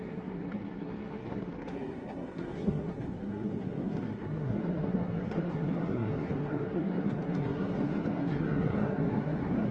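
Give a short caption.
A hay squeeze (bale-clamp machine) running, heard from inside its cab: a steady engine and hydraulic din with rattling and a few sharp clanks.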